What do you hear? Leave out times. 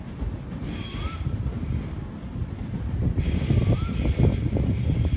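Electric double-deck suburban trains moving through a station.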